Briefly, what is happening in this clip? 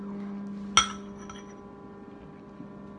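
Metal spoon clinking and scraping against a ceramic bowl: about ten sharp, irregular clinks as the last of the custard is scooped out. A steady low hum runs underneath.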